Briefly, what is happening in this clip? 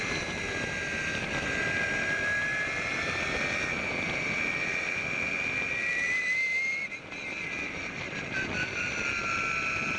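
Maserati Barchetta race car's twin-turbo V6 running hard on track. Its pitch climbs again and again as it pulls through the gears.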